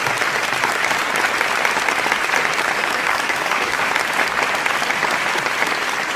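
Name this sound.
crowd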